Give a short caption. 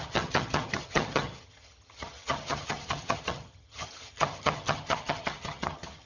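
Crumpled household plastic film dabbed rapidly and rhythmically onto wet acrylic paint on a canvas.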